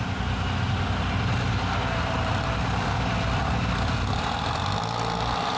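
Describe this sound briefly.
Engines running throughout.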